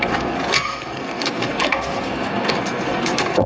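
Metal hand tools clink and scrape against the front brake caliper while a screw-type piston compressor is worked to push the caliper piston back in. There is a sharp knock about three and a half seconds in.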